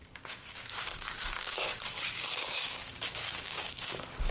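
Dry papery outer skin being peeled by hand off a large Vidalia onion, crinkling and crackling irregularly.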